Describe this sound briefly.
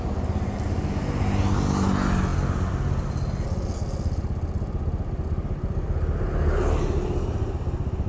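Street traffic passing close by.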